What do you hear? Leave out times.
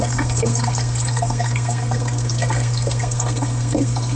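Water gurgling and trickling as an aquarium hang-on-back overflow keeps draining through its U-tube siphons after the return pump has been switched off.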